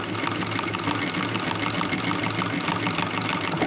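Industrial sewing machine stitching through coiled cord: a steady motor hum with about four needle clicks a second as it sews a tight finishing stitch around a basket's rim. It stops abruptly just before the end.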